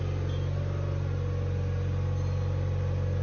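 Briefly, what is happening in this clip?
Engine of the small vehicle driving the round-bale unroller, running steadily with a low, even hum while a bale is rolled out across the barn floor.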